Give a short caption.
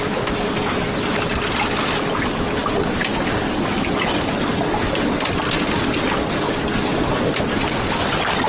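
Water lapping against a small boat's hull, with the faint steady hum of its outboard motor and a few small clicks.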